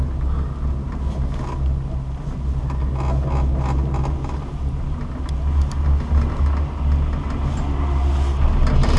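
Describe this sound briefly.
Steady low rumble of a detachable chairlift ride heard from inside the closed bubble, with wind buffeting.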